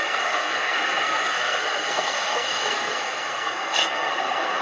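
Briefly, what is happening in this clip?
Steady hiss of water and the camera's own noise as heard by a submerged camera, with a faint constant whine.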